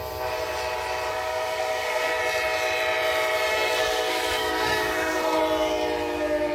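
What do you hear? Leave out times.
Amtrak passenger locomotives' air horns sounding chords several times.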